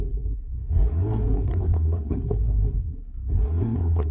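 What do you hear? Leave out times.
Exhaust of a software-tuned VW Golf 7 GTI's turbocharged 2.0-litre four-cylinder, heard at the tailpipe: revved in short bursts several times while standing, settling to idle.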